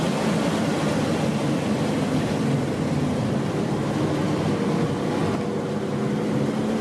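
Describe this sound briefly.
Stock BMW E36 M3's inline-six engine running hard at high revs during a track lap, heard from inside the cabin. Its pitch holds and shifts as the car accelerates.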